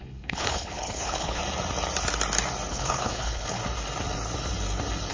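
Handheld milk frother switching on about half a second in, then a steady hissing whir as its spinning whisk churns liquid in a plastic cup.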